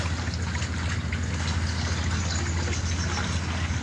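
River water lapping and trickling at the bank, with small irregular splashes over a steady low hum.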